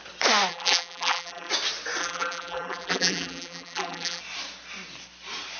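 A man blowing his nose hard into a tissue close to a microphone: a loud, wet honk about half a second in, followed by several shorter blows.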